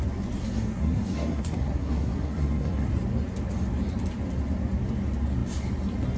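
Steady low rumbling hum of restaurant background noise, with a few light clinks of metal spoons against bowls.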